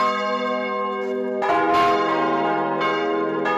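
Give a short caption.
Church bells cast by the Causard foundry of Colmar, swinging and ringing inside the belfry, heard at close range.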